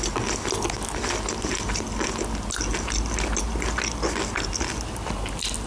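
Close-miked eating sounds: soft chewing and mouth clicks, then a crisp bite into a fried breaded onion ring about five and a half seconds in.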